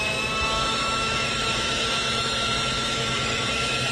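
Handheld electric heat gun running steadily, its fan motor whining over the rush of blown air, as it heats a sticker to soften the adhesive.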